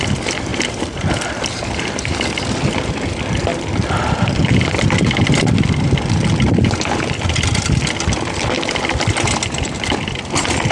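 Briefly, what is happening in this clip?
Mountain bike rolling over a loose dirt and gravel trail: tyres crunching on stones, with the bike and handlebar-mounted camera rattling and knocking irregularly over bumps.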